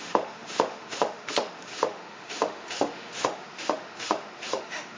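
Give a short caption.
Chef's knife slicing an onion on a plastic cutting board.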